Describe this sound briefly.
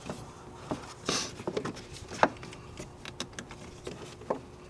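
Hands working the plastic air intake boot and mass airflow sensor housing into place: scattered light clicks and taps of plastic.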